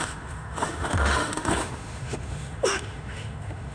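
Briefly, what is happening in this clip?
Close handling noise: clothing and the camera rubbing and scraping as a person squeezes through a gap, with irregular cracks, knocks and scrapes. A few short vocal sounds from the person's effort are mixed in.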